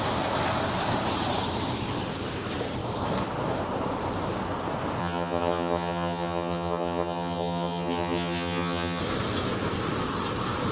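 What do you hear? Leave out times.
Tractor-mounted threshing machine with conveyor running, driven by the tractor: a loud, steady mechanical clatter and rumble.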